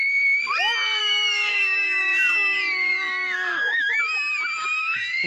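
Several people screaming together in long, high-pitched held screams, the voices overlapping and starting one after another; they dip briefly about three and a half seconds in and pick up again.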